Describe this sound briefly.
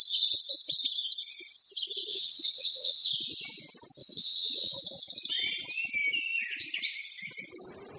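A chorus of small birds chirping and twittering in quick, high, overlapping phrases.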